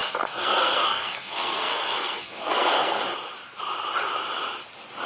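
A person breathing heavily and evenly near the microphone, about one breath a second, over a steady high chirring of insects.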